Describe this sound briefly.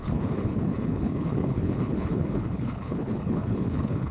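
Wind buffeting the microphone of a handlebar-mounted GoPro Hero 2 on a moving bicycle ridden into a strong wind: a loud, uneven low rumble that swells and eases.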